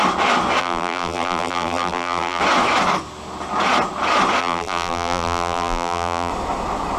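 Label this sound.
car engine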